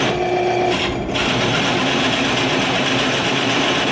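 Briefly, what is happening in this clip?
Drill press running with a hole saw grinding its way into a thick plate.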